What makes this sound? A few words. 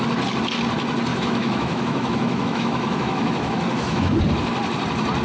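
concrete mixer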